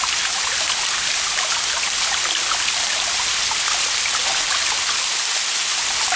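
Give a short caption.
Heavy rain falling steadily: a dense hiss flecked with scattered drops splashing.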